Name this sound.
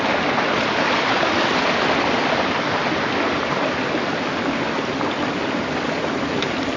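waterfall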